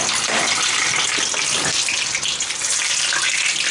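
Water running and splashing, an irregular hiss with small spatters.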